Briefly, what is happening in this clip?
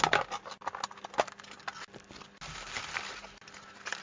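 Unboxing noise: a cardboard box being torn open and plastic wrapping crinkling, with scattered knocks and clinks as the case and tool are handled.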